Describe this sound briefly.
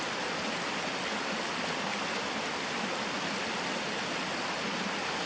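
Mountain stream running over rocks and a small cascade: a steady rush of water.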